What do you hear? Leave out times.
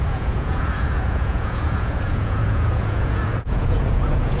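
Outdoor park ambience.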